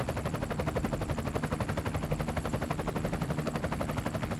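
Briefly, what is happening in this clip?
Helicopter running steadily, its rotor blades beating in a rapid, even chop over a steady engine drone, with a faint high whine.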